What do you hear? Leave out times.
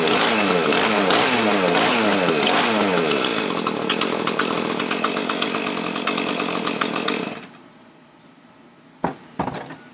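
Echo two-stroke chainsaw test-run after a stripped bar stud was repaired. The engine revs up and down repeatedly.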